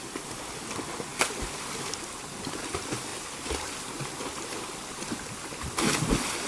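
Steady rush of a small river cascade pouring into a pool, with swimmers splashing in the water. A sharp click about one and a half seconds in, and a big splash near the end as a swimmer thrashes or plunges in.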